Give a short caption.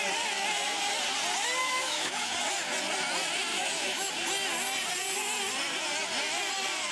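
Several nitro RC buggy engines, small glow-fuel two-strokes, revving up and down at once. Their many high pitches weave over one another without a break.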